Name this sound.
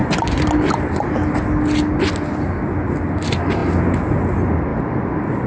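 tongue click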